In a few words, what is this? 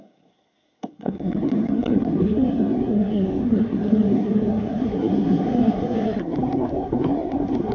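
street traffic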